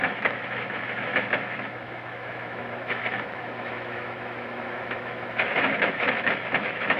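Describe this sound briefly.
Teletype machine printing: a fast, continuous clatter of typing strokes that swells and eases in bursts, over a faint steady low hum.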